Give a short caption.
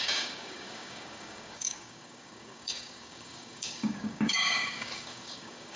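A metal serving spoon clinking and scraping against a baking dish and plate as baked rice is dished out: a few light clinks.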